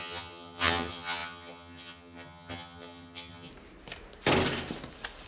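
An interior door opening and shutting, with a few knocks and thuds, the loudest near the end, as a stack of notebooks is set down on a desk.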